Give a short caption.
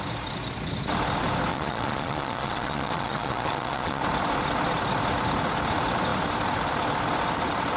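Heavy diesel recovery machinery, tow trucks and excavators, running steadily while hoisting a sunken excavator out of the ice.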